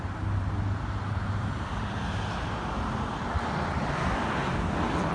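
Street traffic: a low engine hum that fades out about two seconds in, then a vehicle passing, its noise swelling and fading through the middle.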